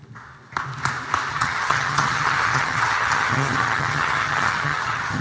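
Audience applauding in a hall. The applause starts about half a second in, holds steady, and fades away near the end.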